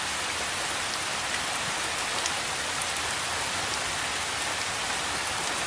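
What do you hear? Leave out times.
Steady rain falling: an even hiss with faint, scattered drop ticks.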